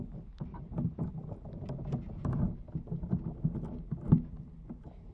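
Hands handling an opened Mug Shot pasta pot underwater, heard through a hydrophone: irregular rustling, clicking and small knocks as the pot and its pasta are stirred and shaken out, with one sharper knock near four and a half seconds in, dying down near the end.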